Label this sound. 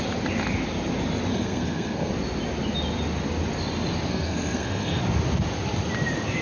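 bird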